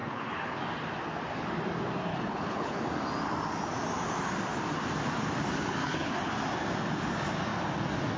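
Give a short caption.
Boeing 737 jet engines running as the airliner taxis and lines up on the runway: a steady loud rumble and hiss.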